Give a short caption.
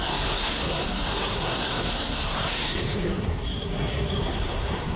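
A chain of standing matchsticks catching fire one after another, the heads flaring with a fizzing hiss.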